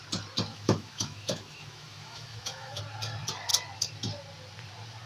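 Whole spices being pounded with a metal pestle in a small steel mortar: a series of light, sharp knocks about three a second, pausing briefly around one and a half seconds in.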